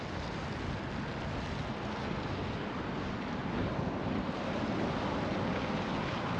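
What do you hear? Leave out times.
Steady rushing noise of a bicycle ride over a snow-covered path: wind on the microphone mixed with the tyres rolling through packed snow.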